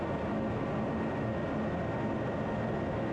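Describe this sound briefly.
Steady jet noise heard inside the cockpit of a KAI T-50B jet trainer in flight.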